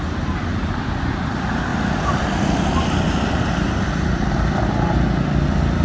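Road traffic on a wet road: a steady low rumble of passing cars and their tyres, growing slightly louder toward the end.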